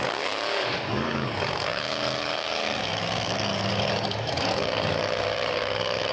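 Monster truck engines revving hard, their pitch swinging up and down in repeated surges, then held high and steady for the last few seconds.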